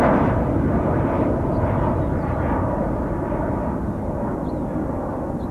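Jet airliner engine rumble, slowly fading as the aircraft moves away.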